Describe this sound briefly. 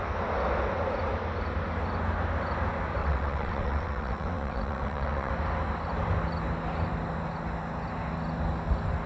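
Open-field ambience.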